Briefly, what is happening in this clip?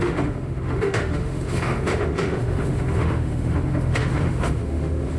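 Kato crawler excavator's diesel engine running steadily under hydraulic load, heard from inside the cab, as the bucket presses and smooths wet mud on top of a bund. Many short knocks and clanks from the working machine are scattered over the engine hum.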